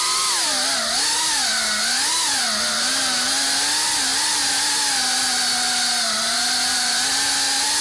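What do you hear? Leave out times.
FPV racing quadcopter's brushless motors and propellers whining loudly, heard from the camera on the drone itself.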